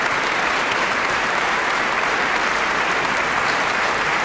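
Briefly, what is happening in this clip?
Audience in a concert hall applauding steadily.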